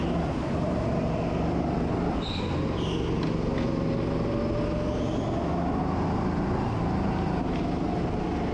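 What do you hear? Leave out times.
Racing kart heard from on board at speed, its motor pitch rising and falling through the corners over a steady rumble of running and wind noise.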